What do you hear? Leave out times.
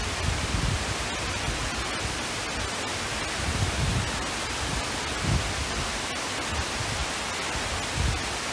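Steady rushing noise of the Cloud Forest's large indoor waterfall, with occasional low thumps on the microphone.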